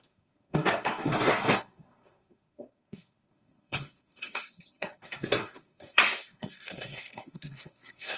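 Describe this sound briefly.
A trading-card box and its metal tin being handled and set down on a glass counter: a run of irregular rustles, scrapes and small knocks of cardboard and tin.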